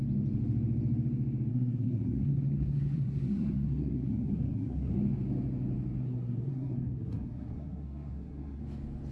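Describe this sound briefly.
2003 Dodge Ram's 5.7-litre Hemi V8 running as the pickup drives slowly, heard from inside the cab: a steady low engine rumble.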